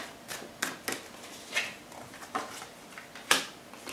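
Tarot cards being drawn from the deck and laid onto a wooden table: a string of short, soft card snaps and rustles. The sharpest snap comes about three and a half seconds in.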